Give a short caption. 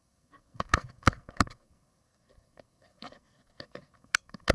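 Sharp knocks and clatter of the angler handling gear and bumping the pole-mounted camera on a bass boat while landing a bass, coming in several short bursts with quiet gaps between.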